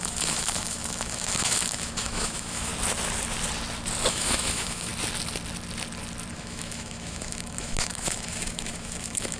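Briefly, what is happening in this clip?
Plastic bubble wrap being popped by hand: irregular sharp pops, a handful much louder than the rest, over the constant crinkling of the sheet being squeezed and handled.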